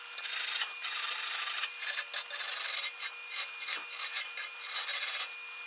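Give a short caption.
Flux-core wire welder arc crackling as it welds the groove between two rusty steel car rims.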